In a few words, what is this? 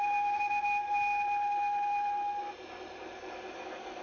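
train whistle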